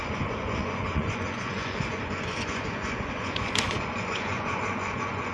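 Steady low background noise, with a brief paper rustle about three and a half seconds in as a page of a printed book is turned.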